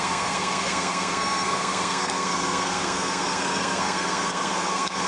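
Steinel electric heat gun running steadily, its fan blowing with a constant even whine.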